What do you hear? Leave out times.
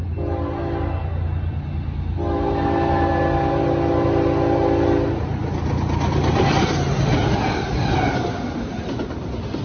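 Union Pacific freight locomotive's air horn sounding a chord in three blasts, long, short, long, over the low drone of its diesel engines as the train approaches.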